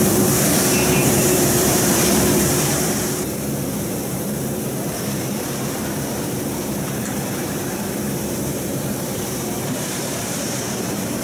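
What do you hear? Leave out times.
Steady factory-floor noise on an electric scooter assembly line: a constant hiss over a low hum.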